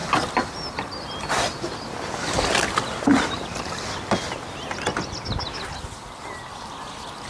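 Scattered knocks and clicks of fishing pole and tackle being handled at a seat box, with one sharp knock about three seconds in as the loudest. Birds chirp faintly.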